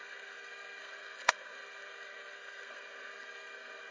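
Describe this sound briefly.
Close-up eating sounds of oden: wet chewing and squishing of fish cake, with scattered sharp clicks of wooden chopsticks against the glass bowl.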